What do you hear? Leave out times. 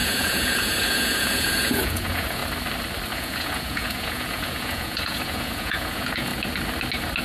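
Broth with pork, shimeji mushrooms and tofu simmering in a frying pan.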